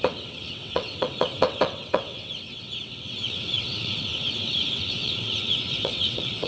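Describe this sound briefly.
A dense, continuous chorus of high-pitched peeping from thousands of day-old chicks.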